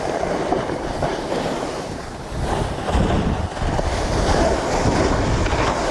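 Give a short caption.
Snowboard running fast over soft, sun-cupped spring snow, its base and edges scraping and chattering across the bumps, with wind rushing over the microphone. The noise rises and falls with the turns.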